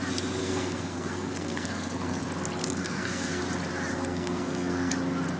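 70 hp outboard motor idling steadily.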